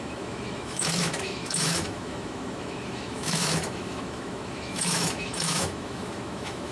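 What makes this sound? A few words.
sewing machine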